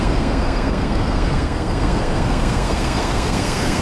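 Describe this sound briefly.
Steady rumbling noise of a bicycle ride along the road: wind over the microphone and tyres rolling on the pavement, with no distinct events.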